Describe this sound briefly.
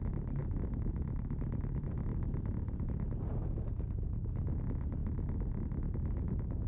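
An Albin Vega sailboat's engine running steadily while motoring, a constant drone with a steady hiss over it.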